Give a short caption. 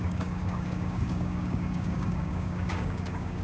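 A fishing boat's engine running with a steady hum.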